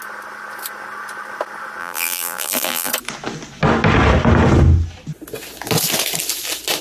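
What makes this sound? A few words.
impact driver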